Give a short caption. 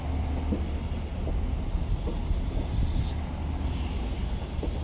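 CrossCountry High Speed Train departing.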